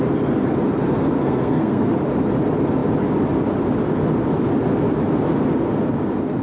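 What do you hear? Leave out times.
Steady cabin noise of an Airbus A321 airliner in flight: the rush of engines and airflow heard from a passenger seat.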